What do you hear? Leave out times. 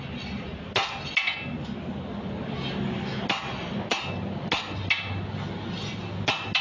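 Hammer blows on a steel square bar being straightened on a steel bench.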